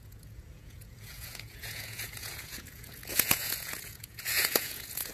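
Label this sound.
footsteps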